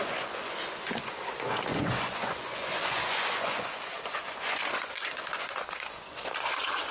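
Car keys jangling and clicking in a gloved hand, with rustling handling noise and a sharp knock about one and a half seconds in.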